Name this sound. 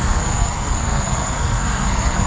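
insect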